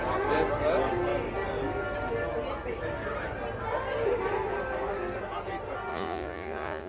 Near the Grand Place Bruxelles, Zoom H6